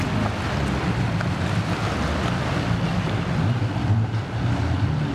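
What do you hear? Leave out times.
A boat engine running steadily under way, with water rushing past the hull and wind buffeting the microphone.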